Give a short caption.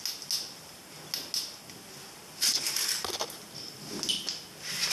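Rustling and scraping of a caver moving about on rock and mud, with scattered sharp clicks and knocks from gear and handling, in a small rock chamber.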